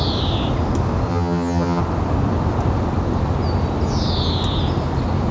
The Poplars High Street Moorfield Little Moor Jesmond Dene Road Osborne Road Mitchel Avenue
Traffic slowed
by snow
and traffic lights
Women sit in cars
talking on phones
A long-tailed tit
flies across the road
pulling its tail behind it
A runner
running with care